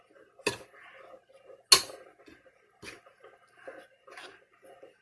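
A spoon stirring and scraping stiff flour-and-water dough in a bowl, with two sharp clicks of the spoon against the bowl, the louder one about one and a half seconds in.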